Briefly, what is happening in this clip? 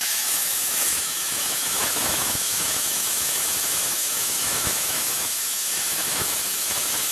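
Plasma cutter cutting a hole in steel plate.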